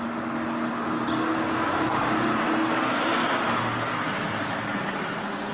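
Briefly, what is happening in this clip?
A road vehicle passing by.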